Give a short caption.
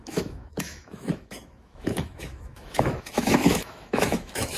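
Handling sounds of gloved hands working with a sneaker and a cardboard shipping box: repeated taps, clicks and scrapes.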